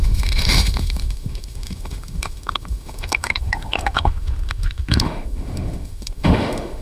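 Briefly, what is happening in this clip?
Muffled underwater noise from a diver's camera.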